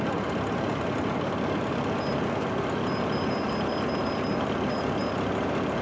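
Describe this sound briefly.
Steady ride noise inside a 2010 MCI D4500CL coach under way: its Cummins ISM diesel engine running together with tyre and road noise.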